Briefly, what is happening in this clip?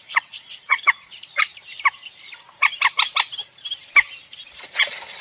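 Moorhen calling.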